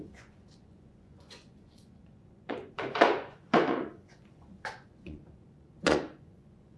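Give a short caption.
Glass refrigerator shelves being lifted, unhooked from their slotted wall rails and slid out: a series of knocks, clicks and clatters in several bursts.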